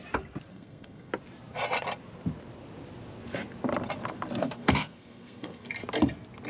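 Gear being handled and shifted about: a string of knocks, rubs and clatters, with a short scraping rush about one and a half seconds in and the loudest knock a little past the middle.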